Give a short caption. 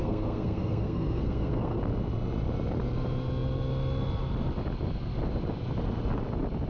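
Kawasaki Z900RS inline-four engine heard from the rider's seat while under way, its pitch rising in several stretches as it pulls up through the revs.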